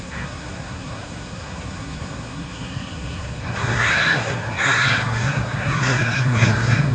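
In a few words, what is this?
crow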